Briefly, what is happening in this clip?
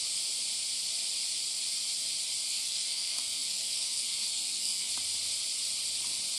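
Summer cicadas singing in chorus.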